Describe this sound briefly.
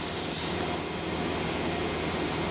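Alucenter Nuovo 4016 vertical CNC machine running: its milling spindle and dust extraction give a steady rushing noise with a thin high whine.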